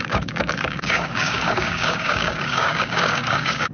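Ice cubes clinking and the drink sloshing as it is stirred with a straw in a stainless-steel tumbler, a rapid run of clicks that stops abruptly near the end. A steady low hum runs underneath.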